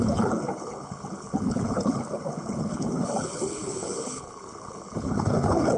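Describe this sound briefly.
Scuba diver breathing through a regulator underwater.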